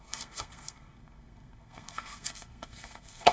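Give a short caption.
Trading-card pack wrappers from a 2018-19 Panini Court Kings basketball case crinkling and tearing as packs are opened by hand.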